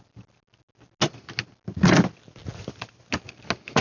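Scattered light clicks and knocks, with one louder thump about two seconds in.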